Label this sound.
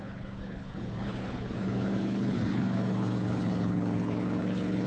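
race car engine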